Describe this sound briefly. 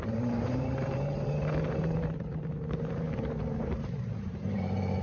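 Off-road vehicle engine running and revving, its pitch rising and falling several times over a steady low rumble.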